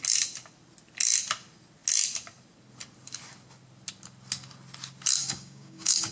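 Ratchet wrench with a 10 mm socket tightening the end-cap bolts of a golf cart starter generator, clicking in short bursts about a second apart as the handle swings back, with lighter clicks in the middle.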